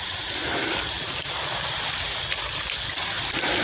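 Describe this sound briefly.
Water showering from a hose spray nozzle onto potted plants and their soil: a steady hiss of falling water with many small sharp drop clicks on leaves and pots.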